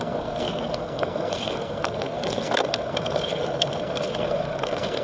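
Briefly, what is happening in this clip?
Bicycle rolling along a road: a steady rush of tyre and wind noise, with frequent irregular clicks and rattles.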